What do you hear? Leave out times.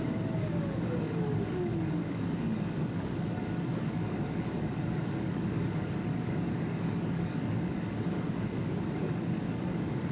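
Cabin noise of a Boeing 777-300ER climbing out just after takeoff, heard from a window seat over the wing: its GE90-115B engines running hard under the steady rush of air.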